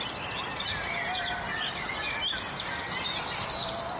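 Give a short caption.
Many birds chirping and singing over a steady rush of falling water, with a few lower whistled notes now and then.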